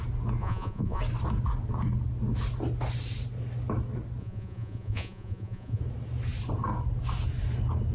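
Scattered soft scrapes and small clicks of a utensil working against a glass baking dish as a piece of frosted sheet cake is cut and lifted out, over a steady low hum.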